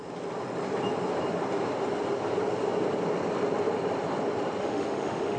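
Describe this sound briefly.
Narrow-gauge steam locomotive working past with a loud hiss of steam.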